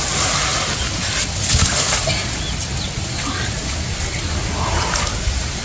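Leaves and branches rustling as someone climbs down a tree and handles a leafy branch, with one sharp knock about one and a half seconds in.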